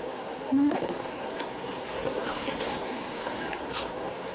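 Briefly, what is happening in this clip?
A person quietly chewing a mouthful of pork dumpling, with a few small sharp clicks and mouth sounds spread through.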